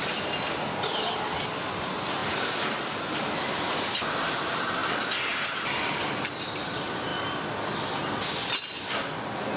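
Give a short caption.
Stainless steel bottle-forming machinery running: presses and dies shaping the necks of thermos bottle bodies, with a constant hiss and scattered clicks.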